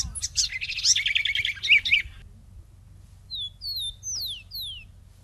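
Small birds calling: a rapid twittering trill for about three seconds, then a few short, quick whistles that slide downward in pitch, over a low steady rumble.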